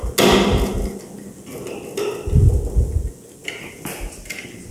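Screwdriver and wire handling at the screw terminals of a DIN-rail power supply: a sharp scrape about half a second in, then low knocks and rubbing near the middle, and a few small clicks.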